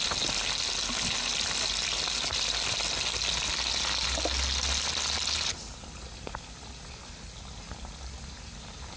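Fish frying in plenty of oil in a wok over a wood fire: a steady sizzle that cuts off abruptly about five and a half seconds in, leaving a much quieter background with a few sharp clicks.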